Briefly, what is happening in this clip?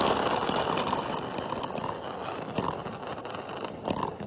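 Marbles rolling and rattling down plastic tubes and clattering into a container of other marbles.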